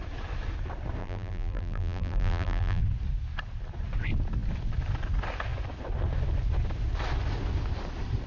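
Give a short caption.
Wind buffeting the microphones of a pole-held 360 action camera while skiing downhill, a heavy low rumble.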